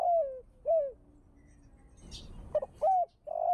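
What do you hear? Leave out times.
Male spotted dove cooing its advertising call to a female.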